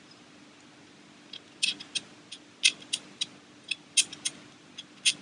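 Small, sharp ticks of a wooden cocktail stick scraping and catching on a clear plastic model canopy as paint is rubbed off along its frame lines. About fifteen irregular ticks, starting about one and a half seconds in.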